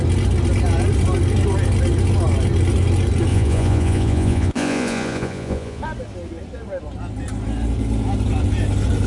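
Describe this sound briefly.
Chevrolet Camaro ZL1's supercharged V8 idling at the exhaust with a steady low burble.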